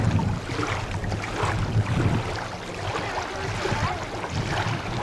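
Wind rumbling on the microphone, easing off about half a second in, over small waves lapping at a lakeshore.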